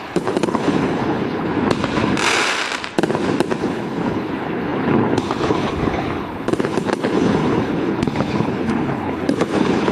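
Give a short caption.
A 16-shot 50mm mine fireworks cake firing.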